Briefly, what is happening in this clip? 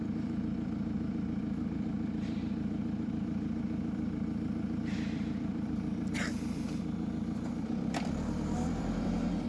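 Diesel engines of a JCB backhoe loader and a Ford Cargo 3232 SD dump truck running steadily at low revs.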